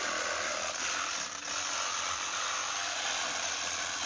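Cordless reciprocating saw running steadily as its blade saws through a thin-walled 4x4 light-steel box section.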